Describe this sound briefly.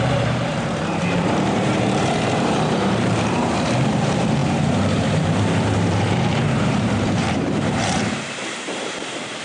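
Mud truck engines. First a lifted mega truck on tractor tires runs with a steady, loud engine note. After a quieter stretch, a mud truck's engine revs hard, its pitch rising and falling again and again as it drives through the mud pit.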